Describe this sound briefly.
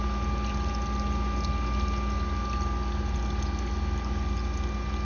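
Screw press dewatering machine running steadily while it squeezes potato peel residue. A low motor hum carries a few steady whine tones, with a continuous haze of sound over it and light scattered ticks; the liquid pressed out through the screen is likely draining away.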